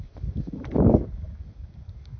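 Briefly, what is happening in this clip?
Wind buffeting the microphone in irregular low rumbling gusts.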